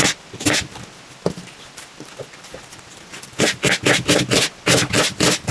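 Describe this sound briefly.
Chef's knife chopping an onion on a wooden cutting board.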